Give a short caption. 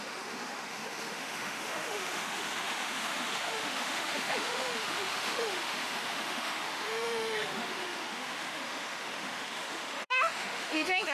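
Shallow rocky river running over small cascades.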